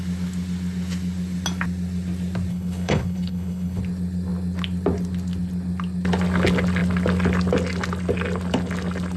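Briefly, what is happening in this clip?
Kimchi porridge boiling in a saucepan, bubbling and popping over a steady low hum.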